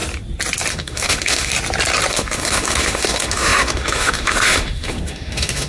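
Clear plastic packaging crinkling and rustling as it is pulled open and handled, with a booklet in a plastic sleeve slid out. The crinkling dies down about four and a half seconds in.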